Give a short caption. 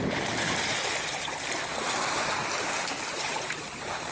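Wind buffeting the microphone over water rushing and splashing past a small sailboat under way.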